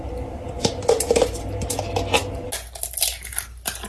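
A metal measuring cup clinks and scrapes against a bowl and a mayonnaise jar as mayonnaise is scooped, with a few sharp clicks. Then an eggshell crackles as an egg is cracked open over the bowl. A steady hum in the background stops partway through.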